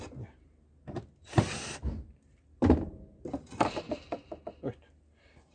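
A thin spacer strip being pressed and knocked into place along the inside of a wooden hive box: a short scraping rub about one and a half seconds in, a solid knock about a second later, then a quick run of light taps and clicks.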